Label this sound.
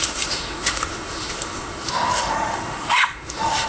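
dog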